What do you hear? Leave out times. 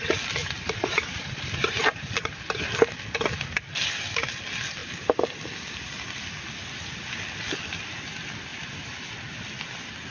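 Chopped onion sizzling as it fries in oil in a small frying pan, with a spoon scraping and clicking against the pan as it is stirred.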